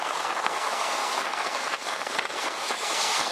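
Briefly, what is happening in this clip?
Passenger coaches of an Indian Railways express passing at speed on the adjacent track, close by: a loud, steady rush of wheel and air noise with rapid clicking of wheels over the rail joints.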